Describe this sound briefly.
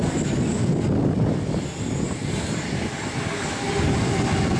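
Hamburg S-Bahn class 474 electric multiple unit pulling in along the platform and slowing to a stop, over a rumble of wheels on rail.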